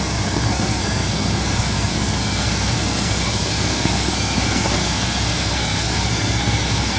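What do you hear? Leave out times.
Tractor engine running steadily at idle while a raised tipping trailer pours a load of wheat, the grain making a steady hiss as it slides onto the heap.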